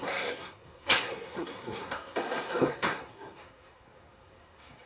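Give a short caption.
Objects being rummaged through and handled, rustling and clattering.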